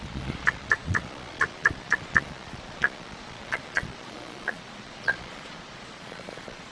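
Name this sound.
animal calls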